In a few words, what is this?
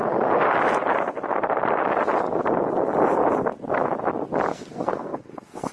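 wind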